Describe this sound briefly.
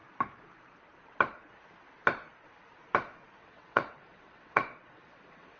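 A series of sharp chopping blows with a short ringing tone after each.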